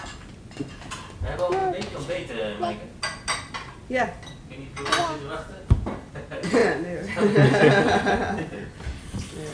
Soundscape of my visit to the island Texel made for World Listening Day, July 18th 2020
As many people I spend this summer holiday within the borders of my own country, rediscovering the Dutch landscape.